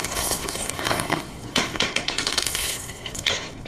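Metal surgical screws and rods from removed spinal fusion hardware clinking together as they are tipped out of a plastic zip-top bag into a hand. A run of sharp clinks, with a few louder ones in the second half, over light rustling of the bag.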